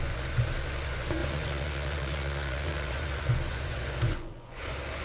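Small sensorless brushless motor with a zip tie on its shaft, running at no load at about 4,000 RPM with a steady hum. The sound drops out briefly about four seconds in as the motor is driven through zero speed into reverse, then resumes. A few light clicks can be heard along the way.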